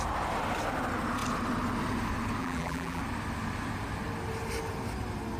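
Outdoor street noise with a car going by, its sound sweeping down and slowly fading, and a few faint ticks.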